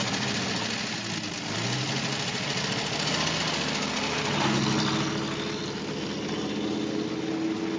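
Vintage car engine running, its pitch climbing about four and a half seconds in as the car pulls away.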